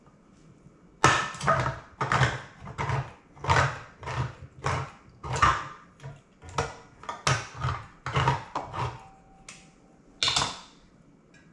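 A can of chicken broth being opened with a can opener: a quick run of crunching clicks, about two or three a second, that stops about eight and a half seconds in, with one last click near the end.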